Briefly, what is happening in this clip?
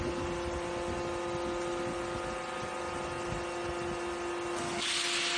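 Hydraulic copper-bar drawing machine running, its pump motor giving a steady pitched hum.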